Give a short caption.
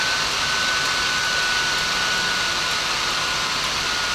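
HP G62 laptop's cooling fan running fast just after power-on: a steady rush of air with a thin whine that eases slightly lower in pitch.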